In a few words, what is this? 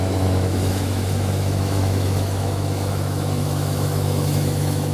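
feed crusher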